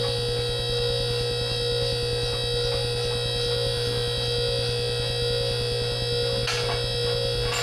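QuickJack portable car lift's electric hydraulic pump running with a steady hum as it raises the empty lift frames, with a few sharp clicks near the end. The frames rise notchily, which the owner takes as a sign of air in the hydraulic system.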